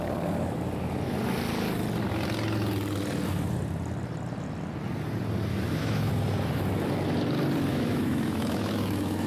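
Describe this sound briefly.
A column of motorcycles, mostly large touring bikes, riding past at highway speed: a continuous engine drone with the pitch sweeping down several times as bikes go by.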